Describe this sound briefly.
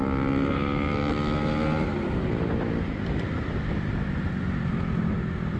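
A vehicle engine running with wind on the microphone.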